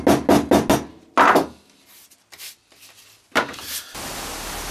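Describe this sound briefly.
Hand work with leather and small tools on a wooden workbench: scattered knocks and taps.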